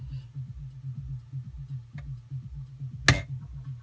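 A dance track plays faintly from a Pioneer CDJ-2000NXS2, mostly its bass and kick drum at about two beats a second. A sharp click a little over three seconds in is a button being pressed on the player, and there is a fainter tick before it.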